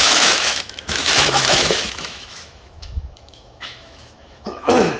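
Brown kraft packing paper crumpling and rustling as it is stuffed into a cardboard box, loudest in two bursts over the first two seconds. After that comes quieter handling with a few light knocks and a short swish near the end.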